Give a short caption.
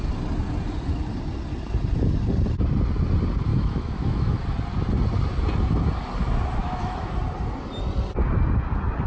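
VDL Citea electric city and regional buses at stops and on the road: a steady low hum from buses standing by.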